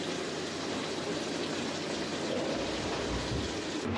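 Tap water running steadily into a plastic spin-mop bucket in the kitchen sink as it fills. A short knock near the end as the bucket is lifted out.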